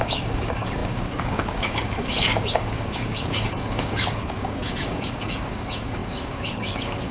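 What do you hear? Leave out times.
Small birds at a feeder: faint, scattered short chirps and occasional wing flutters.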